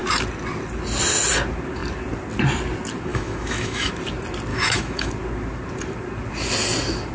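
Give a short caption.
A woman eating grilled fish up close, with quiet chewing and scattered lip smacks.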